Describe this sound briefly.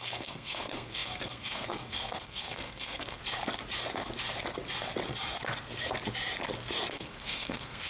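A dog licking lickable treat paste off a wooden cutting board.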